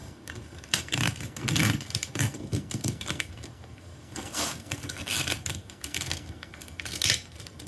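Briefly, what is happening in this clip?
Irregular plastic clicks and handling noise from a large Masterworks Sentinel action figure as its arm and hand joints are moved into a pose by hand.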